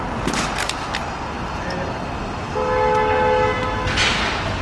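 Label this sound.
drill commands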